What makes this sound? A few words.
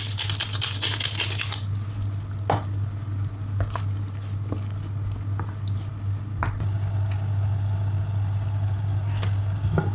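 pepper mill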